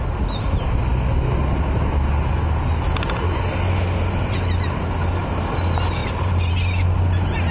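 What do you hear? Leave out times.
Steady outdoor rumble of wind and engine noise.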